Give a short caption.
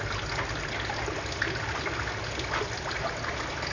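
Muddy floodwater flowing and gushing, a steady rushing noise with no breaks.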